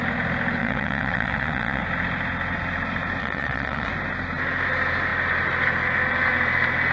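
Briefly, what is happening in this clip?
New Holland compact tractor with front-end loader, its engine running at a steady speed as it drives slowly.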